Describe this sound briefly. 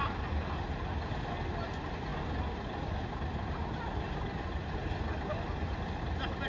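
A single-deck diesel bus pulling away.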